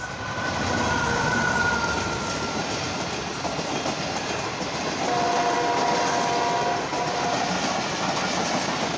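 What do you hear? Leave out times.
A diesel-hauled passenger train running through at speed: a long, steady rush of coach wheels clattering over the rail joints.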